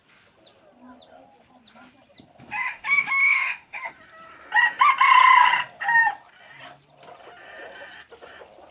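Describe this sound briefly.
Jungle fowl roosters crowing.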